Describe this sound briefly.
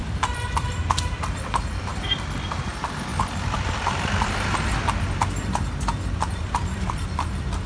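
Horse's hooves clip-clopping in a steady rhythm on the paved road, over the low rumble of city traffic.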